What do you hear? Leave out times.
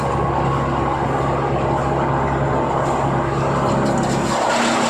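Vermeer BC1500 brush chipper running at full throttle, loud and steady.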